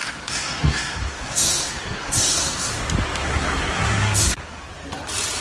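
Handling noises as the parts of a small home-made fan and its power bank are set down and fitted: a few short knocks and several brief hissy scrapes, with a low rumble for about a second past the middle.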